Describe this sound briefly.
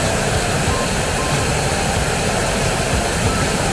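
Waterfall of swollen, muddy water pouring over a rock ledge into a churning pool: a steady rush of falling water.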